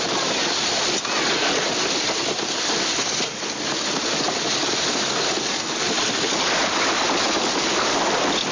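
Loud, steady rushing noise of wind buffeting the camcorder microphone, mixed with road noise from riding along the pavement behind a towing vehicle.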